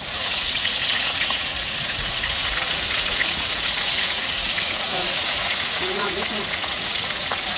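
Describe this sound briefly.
Whole climbing perch (koi fish) sizzling loudly as they fry in hot oil in an iron karahi.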